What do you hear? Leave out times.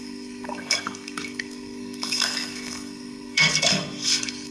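Metal ladle clinking and scraping against a stainless steel pot as it stirs and scoops up chicken broth, with liquid splashing.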